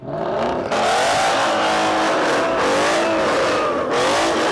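Ford Mustang GT 5.0-litre V8 engines revved, loud, the exhaust note rising and falling in pitch repeatedly, with a short drop about four seconds in.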